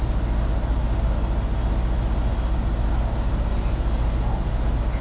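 Steady low hum of indoor store ambience, with no distinct sounds standing out.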